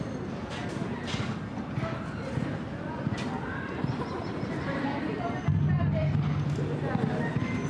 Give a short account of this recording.
Park Day. This soundscape was recorded in Chía, near a main road, at 5 o'clock in the afternoon. We can identify sounds mainly of people walking and talking, children playing, people playing sports, swings squeaking, wind and birds. We can also hear a light traffic in the background, and an airplane passing over the place.